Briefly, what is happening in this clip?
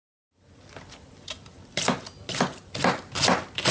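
Chef's knife shredding a head of green cabbage, chopping through the leaves onto a cutting board.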